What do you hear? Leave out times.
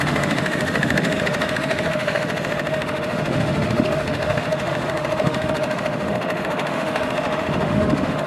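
Single-cylinder diesel engine of a two-wheel walking tractor running steadily under load while its cage wheels plow through flooded paddy mud, with a steady whine above the engine note.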